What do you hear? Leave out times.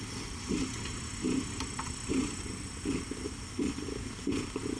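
Nursing mother cat purring with a steady low rumble.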